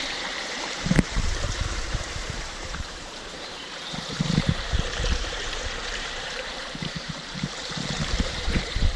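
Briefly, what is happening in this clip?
Creek water rushing steadily over rocks.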